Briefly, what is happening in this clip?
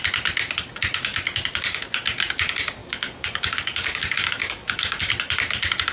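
Continuous typing on a mechanical keyboard.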